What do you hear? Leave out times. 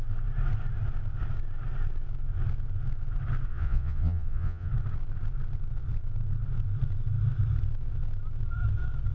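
BMW E46 330Ci's 3.0-litre straight-six through a Bastuck aftermarket exhaust, a steady low rumble as the car cruises at light throttle.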